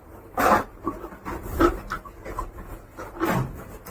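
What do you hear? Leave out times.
Close-miked eating sounds of a man eating rice and curry with his hand.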